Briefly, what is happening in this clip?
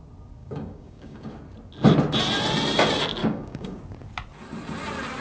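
Power screwdriver motor whining as it drives in two screws.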